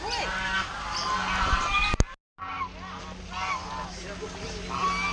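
Domestic geese honking, four or so separate calls in the second half after a sudden break in the sound. People's voices chatter before the break.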